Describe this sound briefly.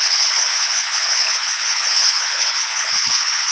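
Insects chirring steadily in a high, evenly pulsing drone.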